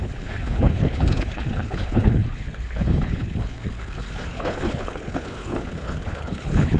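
Mountain bike rattling over a rough downhill trail at speed, with wind rushing over the microphone and irregular knocks and jolts from the bumps; briefly quieter near the end.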